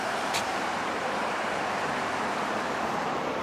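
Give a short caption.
Highway traffic: cars and trucks passing one after another, each swelling and fading away.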